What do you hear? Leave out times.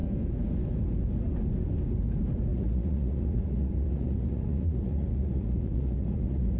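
Airliner jet engines spooling up for the takeoff roll, heard inside the cabin: a steady rumble that grows louder.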